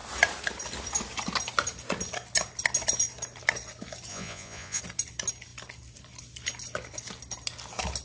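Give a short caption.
Dog eating meat from a stainless steel bowl: a steady run of irregular wet chewing, smacking and licking sounds.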